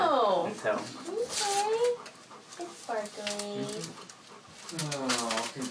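A woman's high-pitched, drawn-out wordless vocal exclamations: the first slides steeply down in pitch, later ones rise or are held, with quieter gaps between them.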